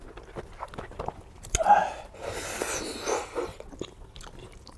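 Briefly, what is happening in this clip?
Close-miked eating sounds: a man biting and chewing meat torn from a cooked sheep's head, wet mouth noises broken by sharp clicks and smacks at irregular intervals.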